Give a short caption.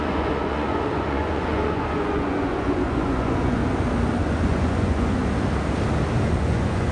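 Locomotives moving through a station.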